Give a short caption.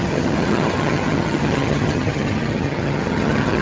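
Freight train's covered hoppers and tank cars rolling past close by: a steady rumble of steel wheels on rail with a clickety-clack over the rail joints.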